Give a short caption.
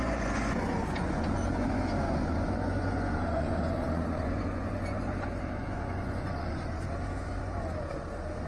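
Massey Ferguson 385 tractor's four-cylinder diesel engine running steadily under load while pulling a tine cultivator through dry soil.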